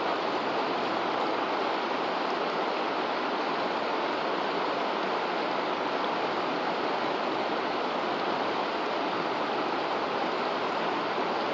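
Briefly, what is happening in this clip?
Shallow, rocky river running in riffles over stones: a steady rush of water.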